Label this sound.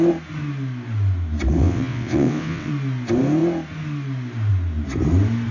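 car engine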